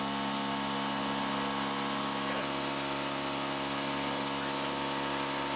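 CNC mill spindle running steadily, slowly feeding a twist drill down through a board: a steady whine over an even hiss. A brief click about two and a half seconds in.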